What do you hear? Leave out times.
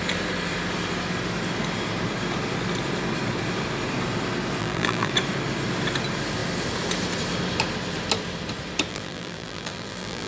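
Steady machinery noise, a loud even hiss with a low hum under it.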